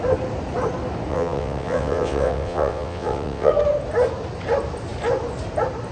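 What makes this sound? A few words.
dog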